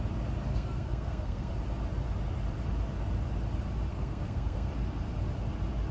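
Steady low rumble of a city bus's engine, heard from inside the passenger cabin.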